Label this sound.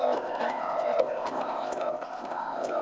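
crowd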